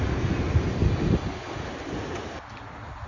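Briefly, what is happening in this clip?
Wind buffeting the phone's microphone.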